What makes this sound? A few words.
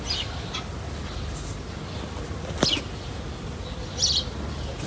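cat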